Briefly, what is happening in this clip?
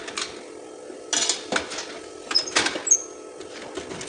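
Metal knocking and tapping on a car's damaged rear body panel as it is straightened.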